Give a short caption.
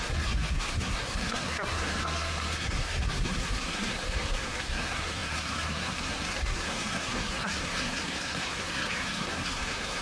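Domestic ducks quacking in short clusters of calls, with some low rumbles under the loudest ones. Underneath is the steady splash of a small waterfall spilling into the pond.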